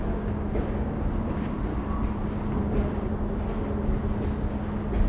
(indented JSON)
{
  "title": "Limburg Süd, ICE Bahnhof / station - Fußgängerüberführung / pedestrian bridge",
  "date": "2009-08-03 12:35:00",
  "description": "Fußgängerbrücke über den Gleisen, Aufzug\nDer Bahnhof Limburg Süd liegt in der Nähe der mittelhessischen 36.000-Einwohner-Kreisstadt Limburg auf dem Eschhöfer Feld-Gebiet des Limburger Stadtteils Eschhofen beim Streckenkilometer 110,5 der Schnellfahrstrecke Köln–Rhein/Main [...]Durchfahrende ICE können den Bahnhof darauf ohne Geschwindigkeitsverminderung mit bis zu 300 km/h passieren.\nPedestrian bridge over tracks, elevator\nThe station is served by regular InterCityExpress services. Due to Limburg's relatively small size, passenger traffic is rather low, although commuters to Frankfurt am Main value the fast connections. Some 2,500 people use the station daily. The station has four tracks in total, of which two are equipped with a platform and two allow through trains to pass the station unobstructed at speeds of up to 300 km/h. Track one's platform, used by trains to Frankfurt, Mainz and Wiesbaden, also houses the ticket office.",
  "latitude": "50.38",
  "longitude": "8.10",
  "altitude": "180",
  "timezone": "Europe/Berlin"
}